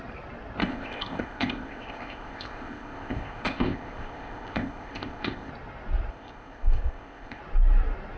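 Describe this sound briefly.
Eating soup with a spoon: scattered light clicks of the spoon against the bowl.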